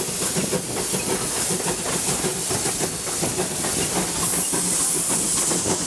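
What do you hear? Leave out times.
Small steam locomotive running along the track: a steady hiss of steam with the wheels clicking over the rail joints.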